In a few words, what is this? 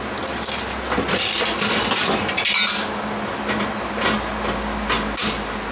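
slot machine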